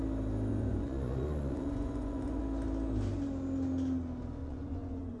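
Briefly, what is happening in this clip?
Alexander Dennis Enviro200 Dart single-decker bus heard from inside the saloon while driving: the diesel engine note steps up and down in pitch as it shifts gear, over a low road rumble.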